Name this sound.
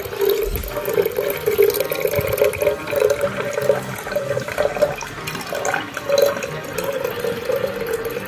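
pouring liquid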